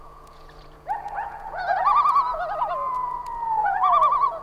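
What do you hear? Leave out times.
Several common loons calling.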